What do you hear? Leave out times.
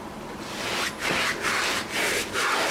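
Bristle brush scrubbing wood stain onto rough-sawn Japanese cedar boards: runs of quick scratchy back-and-forth strokes with a pause between them.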